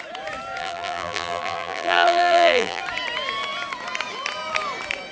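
Crowd of spectators calling out and cheering, many voices overlapping, with a louder shout about two seconds in and scattered handclaps later on.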